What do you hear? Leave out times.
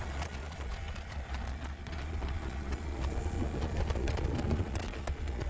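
Outboard engines of river race boats running at speed as the boats pass, with wind buffeting the microphone.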